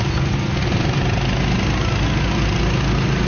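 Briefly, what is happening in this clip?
Go-kart engines idling with a steady low drone.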